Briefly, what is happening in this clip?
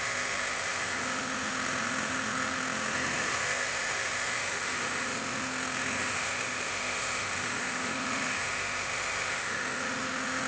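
GEET-modified 49cc bicycle engine running, its pitch dipping and rising several times as it revs up and down.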